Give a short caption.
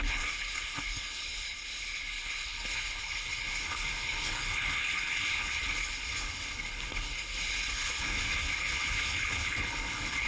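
Skis sliding and scraping over packed snow with wind rushing on a pole-mounted GoPro's microphone: a steady rough hiss and rumble.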